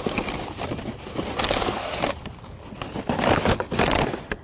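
Brown kraft packing paper rustling and crinkling as a plant in a paper sleeve is lifted out of a cardboard shipping box, with two louder crinkles near the end.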